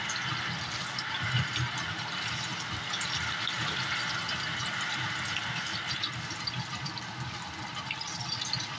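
Banana-batter fritters deep-frying in a pan of hot oil: a steady sizzle with scattered small pops and crackles.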